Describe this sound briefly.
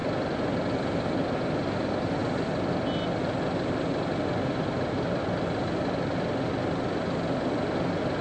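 Slow road traffic close by: the engines of cars, a van and a small truck running at low speed as they pass, a steady noise.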